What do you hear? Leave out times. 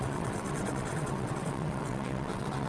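Yellow coloured pencil shading on drawing-pad paper, a steady rubbing as an area is coloured in.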